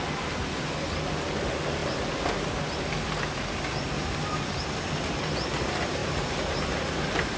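Steady hiss of light rain falling outdoors, with a faint low hum underneath.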